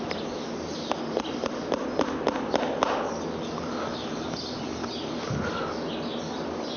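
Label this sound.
hammer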